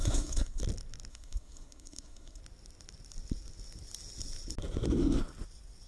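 Mountain-bike plus-size tyres rolling over wet road, gravel and leaves, with crackling and pattering of grit and water under the tyres. Scattered clicks and two louder bursts of rumble, about half a second in and near the end.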